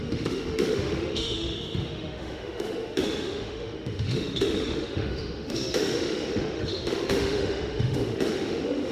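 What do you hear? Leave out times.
Squash rally: the ball is struck by rackets and smacks against the court walls again and again, with brief high squeaks from shoes on the wooden floor.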